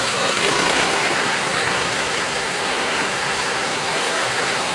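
Steady rushing of sea surf and choppy waves, an even hiss-like wash with no distinct breaks.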